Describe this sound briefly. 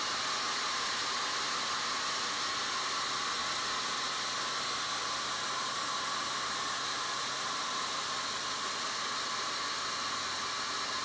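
Horizontal band sawmill running, its blade ripping lengthwise through a teak log.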